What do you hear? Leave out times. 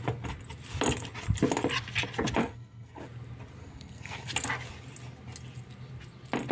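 A kitten pouncing on and batting a small ball around the floor of a cardboard box: irregular scratches and scrapes of claws on cardboard, with clinking rattles from the ball, coming in busier flurries now and then.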